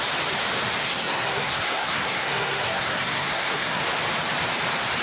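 Rain falling steadily onto a flooded yard: an even, unbroken hiss.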